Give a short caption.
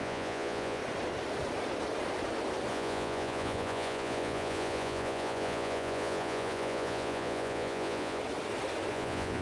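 Ocean surf.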